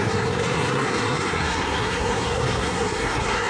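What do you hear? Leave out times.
Electric microlight trike's propeller and motor humming in flight overhead.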